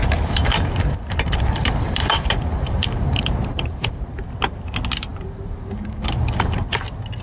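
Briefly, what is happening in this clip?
Metal hand tools clinking and a ratchet clicking in irregular bursts as socket-head bolts on a pit bike's handlebar mount are loosened.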